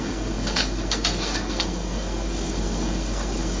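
Small pieces of raw spiced sucuk mix frying on a flat-top steel griddle, a test-fry to check the seasoning, with faint sizzling over the steady hum of a kitchen extractor fan. A few quick light clicks come about a second in.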